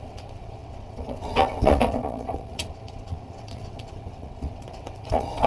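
Small metal box wood stove being shifted and set down on a plank floor: a few knocks and scrapes, loudest about one and a half seconds in and again near the end, over a steady low hum.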